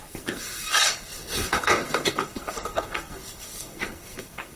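3D-printed plastic puppet parts being handled and fitted together: a series of light scrapes and knocks, the loudest about a second in.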